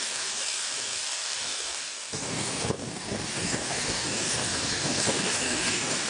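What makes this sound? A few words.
steam locomotive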